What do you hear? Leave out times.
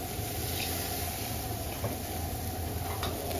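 Vegetables sizzling as they are stir-fried in a wok over a high-flame gas burner, over a steady low rush of noise. A metal ladle and spatula scrape the wok, with several sharp clinks against it.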